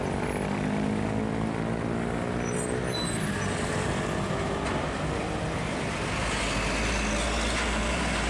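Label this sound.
truck traffic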